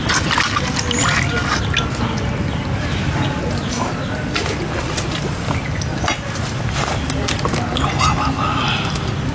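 Water sloshing and splashing as a pig's leg is washed by hand in a metal basin, with a cluster of sharp clicks early on, then a single loud sharp knock about six seconds in as the leg and cleaver are handled at a wooden chopping block. Chickens call faintly in the background.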